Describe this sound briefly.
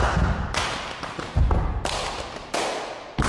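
Body percussion by a quartet: hand claps, slaps on the body and foot stomps on a wooden stage floor in a quick rhythmic pattern of sharp hits and low thumps. The hits ring briefly in the hall.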